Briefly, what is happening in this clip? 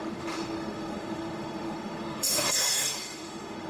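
Chopsticks and a metal spoon working beaten egg in a ceramic bowl over a steady low hum.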